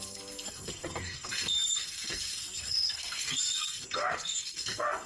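A dog giving a run of short yipping barks in the last second and a half, with water splashing around them.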